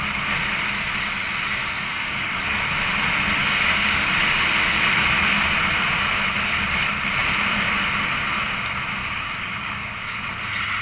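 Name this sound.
motorcycle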